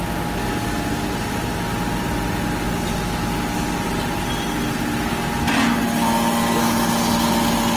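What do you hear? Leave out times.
Hydraulic power unit of a metal baler running steadily with a constant hum. Its tone shifts a few times under changing load as the rams work.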